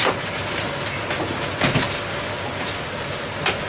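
Large cardboard boxes being handled: a few knocks and rubs of cardboard, with a dull thud about two seconds in and a sharper knock near the end.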